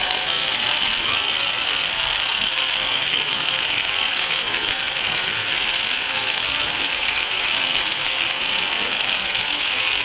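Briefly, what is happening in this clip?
Home-made self-propelled lathe turning a steel shaft in a pillow-block bearing. A few clicks and knocks.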